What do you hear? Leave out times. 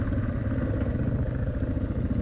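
Suzuki DR650's single-cylinder four-stroke engine running under way, its pitch rising and falling with the throttle, with a few brief drops in loudness where the throttle eases off.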